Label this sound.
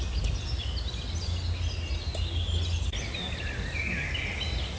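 birds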